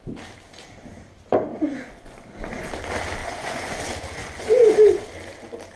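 Boys laughing: a stretch of breathy laughter that ends in two loud, high laughs near the end, with a sharp knock about one and a half seconds in.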